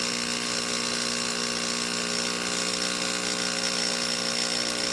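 Jura D6 espresso machine's pump humming steadily as it runs water through the system at the start of its automatic cleaning cycle.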